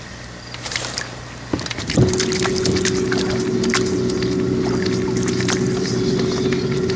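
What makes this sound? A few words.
trolling motor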